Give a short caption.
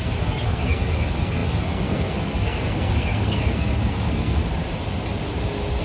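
Steady low rumble.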